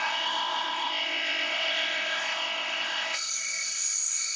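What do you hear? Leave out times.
Handheld electric router with a slot-cutting disc bit running at speed and cutting a groove along the edge of a wooden board.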